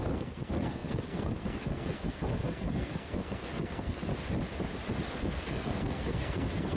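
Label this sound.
wind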